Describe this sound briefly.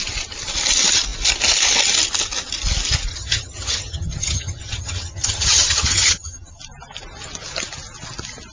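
Footsteps through dry autumn leaf litter.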